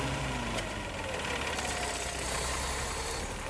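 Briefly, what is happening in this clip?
Caterpillar D5 crawler dozer's diesel engine running.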